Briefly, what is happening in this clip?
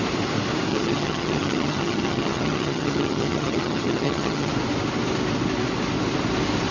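Plasser & Theurer PM 1000 URM track renewal machine running.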